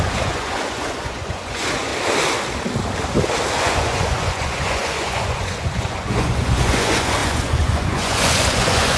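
Sea water rushing and splashing along the hull of a sailing yacht moving fast through choppy water, rising in surges as waves break past, with wind buffeting the microphone.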